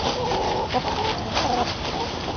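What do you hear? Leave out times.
A flock of hens clucking softly on and off while they scratch and peck through dry leaf litter, with many light rustles and ticks between the calls.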